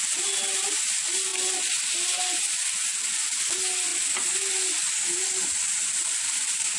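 Thin seasoned ribeye slices sizzling steadily on a hot cast-iron grill pan, with tongs turning the meat.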